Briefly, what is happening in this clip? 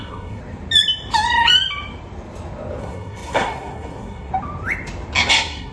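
Rose-ringed parakeet calling: a string of short squawks and chirps with pauses between them.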